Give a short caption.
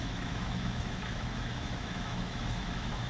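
Lendrum spinning wheel running with its very fast flyer: a steady whir over a constant low hum.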